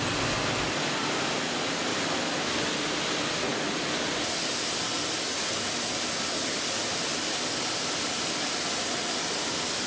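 Steady, loud rushing noise with no distinct events; its top end dulls slightly about three and a half seconds in.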